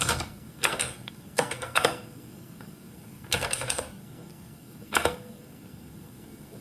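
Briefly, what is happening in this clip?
Computer keyboard keys being pressed in quick runs of clicks with short pauses between, as when stepping through a text-mode configuration menu. A few lone keystrokes come first.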